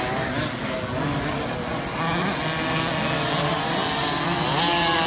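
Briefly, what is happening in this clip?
50cc two-stroke motocross bike engines revving on a dirt track, their pitch repeatedly rising and falling as the riders accelerate and back off, with more than one engine heard at once.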